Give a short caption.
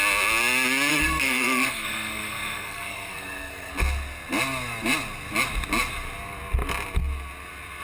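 Honda CR125 two-stroke dirt bike engine, heard from the rider's helmet, revving up and falling back over and over as the throttle is opened and closed, in several loud spells with quieter stretches between. Low knocks from the rough trail and wind rush run underneath.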